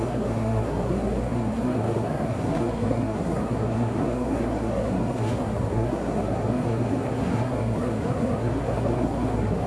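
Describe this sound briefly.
Steady hum of a JR East E233 series electric train standing at a station, heard inside the driver's cab.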